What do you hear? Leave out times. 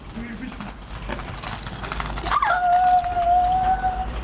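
Boys shouting and calling out, with scattered clicks and scrapes on pavement.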